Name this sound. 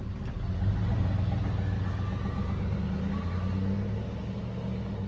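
truck engine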